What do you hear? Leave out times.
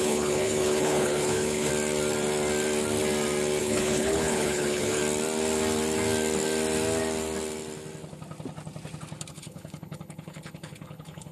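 Skiff's engine running at speed, its pitch wavering a couple of times, over the hiss of wind and spray.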